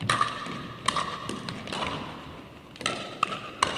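Pickleball rally: the hollow plastic ball being struck by paddles and bouncing on a hardwood floor, a string of sharp pops at irregular intervals, each with a short ring and echo in the gym.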